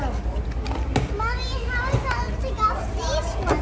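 A young child's excited wordless vocalizing with high, sliding squeals, over a steady low hum, with a few sharp clicks and rustles from a cardboard box being handled.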